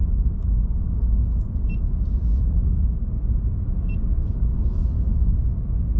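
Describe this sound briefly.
Inside the cab of a Ford F-150 Lightning electric pickup on the move: a steady low rumble of tyres and road.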